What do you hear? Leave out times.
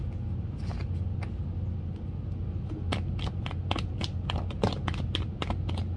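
A deck of tarot cards being shuffled by hand.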